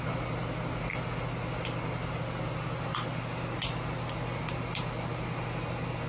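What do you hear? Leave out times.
Plastic vinegar bottle being handled and opened: a handful of short, sharp plastic clicks from the cap and bottle neck, spaced irregularly, over a steady low hum.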